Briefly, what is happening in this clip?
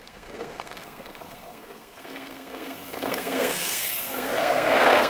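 Mountain bike riding on a dirt trail.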